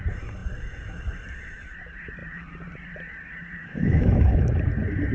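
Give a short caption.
Underwater sound through a diving camera.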